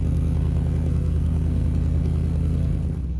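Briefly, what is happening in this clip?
Mercedes 350 SL's fuel-injected 3.5-litre V8 starting.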